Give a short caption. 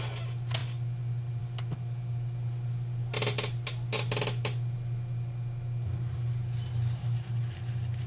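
Light clinks and taps of small metal repair tools.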